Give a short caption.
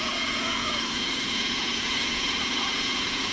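Electric motor and drivetrain of a radio-controlled scale crawler truck whining steadily as it drives.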